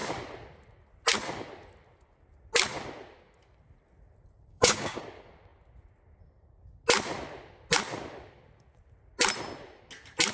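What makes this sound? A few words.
pistol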